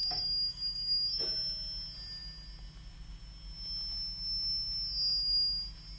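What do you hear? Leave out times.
Free-improvised percussion: a struck metal percussion instrument rings one high tone that slowly dies away.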